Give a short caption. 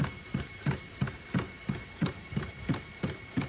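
Unitree B2 quadruped robot walking on concrete under a heavy payload.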